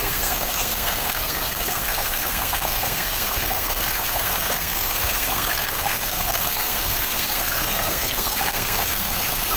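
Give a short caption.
A steady, even hiss like running water.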